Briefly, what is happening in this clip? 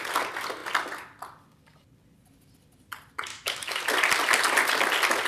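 Audience applauding.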